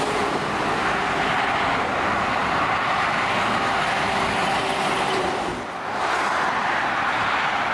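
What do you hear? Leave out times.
Steady motorway traffic, with lorries and cars passing on a dual carriageway: continuous tyre roar and engine drone.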